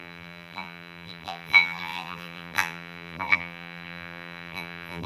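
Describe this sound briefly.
A plastic ladle clinking and knocking against a glass bowl and drinking glasses as rose milk is ladled and poured, with ice cubes clinking into the glasses in the later part. The knocks come irregularly.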